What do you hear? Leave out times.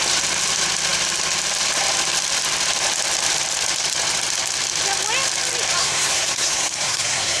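A wooden outhouse burning as a large open fire, a steady rushing noise of flames with no break. A steady low hum runs underneath.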